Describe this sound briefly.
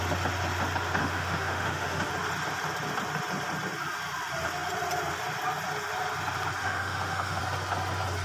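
Heavy diesel construction machinery running steadily with a low, even engine hum.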